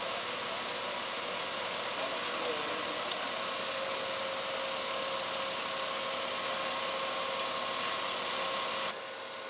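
Fire engine running at a standstill, a steady mechanical hum with a faint murmur of voices; the sound drops a little in level just before the end.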